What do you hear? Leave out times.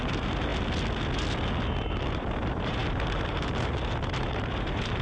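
Polaris RZR 1000 side-by-side driving over a dirt track, its engine running steadily under heavy wind buffeting on the microphone, with scattered knocks from the bumps.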